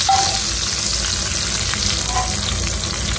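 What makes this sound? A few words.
sizzling oil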